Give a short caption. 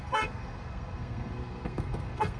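Horns of several Hyundai cars sounded one after another, mostly in short toots, some in quick pairs.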